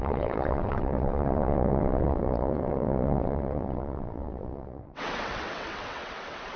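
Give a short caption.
Sea water washing and sloshing around a camera held at the waterline in the surf.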